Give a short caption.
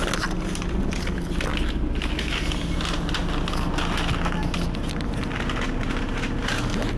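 Engine of a Mercedes-Benz Citaro G C2 articulated city bus idling steadily while the bus stands at a stop, with many sharp clicks and crackles over it.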